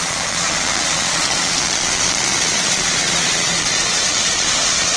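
Water cascading down the tiers of a stone fountain and splashing into its basin, a steady rush, with a low hum of road traffic underneath.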